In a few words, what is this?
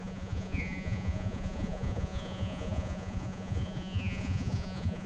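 animal calls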